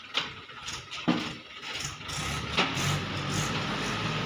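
Tractor engine running as it pulls the emptied tipper trolley forward, with a few sharp knocks in the first three seconds. The engine grows louder about two seconds in, then runs steadily.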